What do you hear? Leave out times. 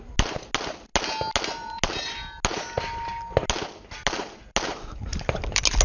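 Rapid pistol fire from a 9mm Walther Q5 Steel Frame shooting a course of fire: dozens of shots, many in quick pairs, with pauses between strings.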